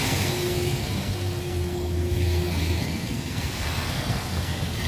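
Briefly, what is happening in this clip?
Surf washing onto a sandy beach, with wind on the microphone.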